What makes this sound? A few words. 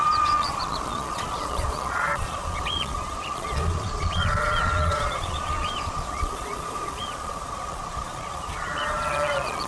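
goose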